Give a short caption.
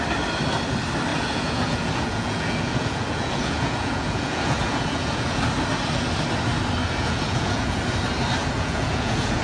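A freight train rolling past: a steady rumble of the cars on the rails.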